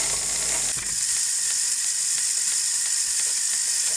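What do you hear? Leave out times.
Myford ML7 metalworking lathe running as a twist drill in the tailstock bores into an aluminium disc, a steady machine noise with a low hum.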